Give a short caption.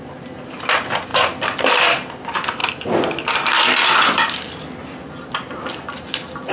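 Small metal sewing-machine presser feet and attachments clinking and clattering against a plastic accessory box and each other as it is opened and they are tipped out, with sharp clicks of the plastic case being handled.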